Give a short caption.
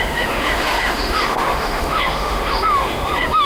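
A flock of birds calling continuously, many short rising and falling honking calls overlapping one another.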